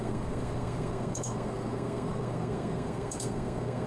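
Two faint computer mouse clicks about two seconds apart, over near-silent room tone, as Word's Page Setup dialog is opened.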